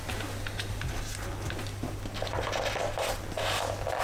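Light plastic clicks and rustling as hands work at the open oil filler on the BMW M52 engine's valve cover, over a steady low hum.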